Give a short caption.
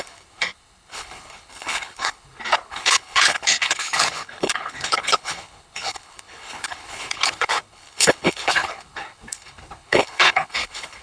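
Steel parts and a clamp being handled on a steel welding table: scattered clicks and clinks.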